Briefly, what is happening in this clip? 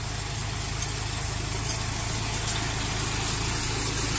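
A blade chopping red napier stems, about half a dozen sharp chops.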